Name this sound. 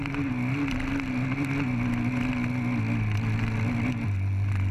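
motorcycle engine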